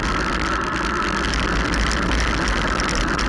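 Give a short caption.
Steady wind rush and low buffeting rumble on the microphone of a camera moving fast downhill, mixed with continuous tyre noise on tarmac.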